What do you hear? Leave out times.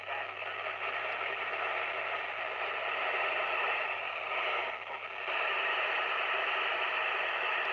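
FM receiver hiss from a Yupiteru multi-band scanner tuned to the ISS downlink on 145.800 MHz. No voice is left on the channel, only the receiver's static.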